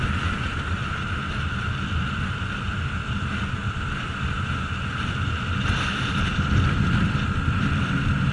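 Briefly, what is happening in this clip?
Bajaj Pulsar RS200 motorcycle riding at highway speed.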